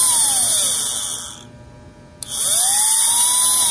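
Small brushed DC motor from an RC boat, switched on and off by a little rocker switch on freshly soldered wiring: it runs with a high whine and hiss, winds down with the pitch falling about one and a half seconds in, then after a click spins up again with the pitch rising and winds down near the end.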